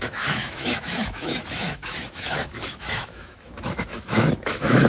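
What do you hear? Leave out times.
Farrier's hoof rasp scraping across the horn of a large Shire-cross hoof in repeated back-and-forth strokes, levelling and shaping the freshly trimmed foot.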